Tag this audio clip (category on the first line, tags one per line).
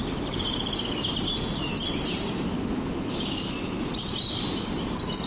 Soundscapes > Nature
sound-installation
field-recording
phenological-recording
weather-data
nature
modified-soundscape
alice-holt-forest
data-to-sound
Dendrophone
artistic-intervention
natural-soundscape
raspberry-pi
soundscape